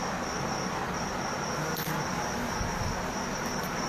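Steady high-pitched trill over a low hiss, with one brief click about two seconds in.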